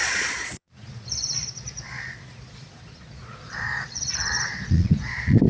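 Crows cawing several times, short calls, with a rapid high chatter from smaller birds twice. Near the end a loud low rumbling noise comes in.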